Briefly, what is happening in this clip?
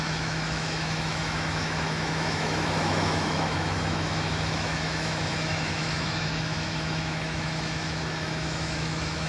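Urban road-traffic ambience: a steady low hum under continuous distant traffic noise.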